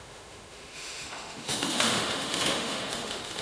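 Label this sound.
plastic balls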